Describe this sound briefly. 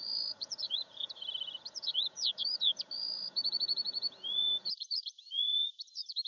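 Songbird singing: quick high chirps, rising sweeps and fast rattling trills in a phrase pattern that repeats over and over.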